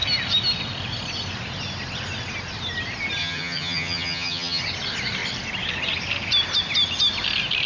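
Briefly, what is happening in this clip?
Several songbirds singing, a busy mix of rapid chirps and trills.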